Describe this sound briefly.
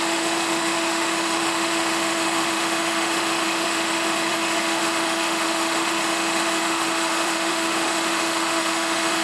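Cordless drill motor running at a steady speed, its 4 mm tile drill bit grinding a hole into a ceramic tile: an even motor whine over a constant gritty hiss. The bit is biting in much more easily than a concrete bit does.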